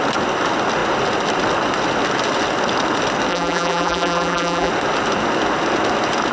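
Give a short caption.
Steady hiss of rain and tyres on a wet road, heard from inside the cabin of a 1998 Toyota 4Runner driving in the rain, with a few faint, scattered clicks.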